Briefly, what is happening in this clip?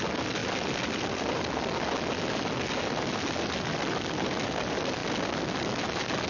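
Loud, steady wind noise buffeting the microphone of a moving Ural sidecar motorcycle, with the bike's flat-twin engine running underneath.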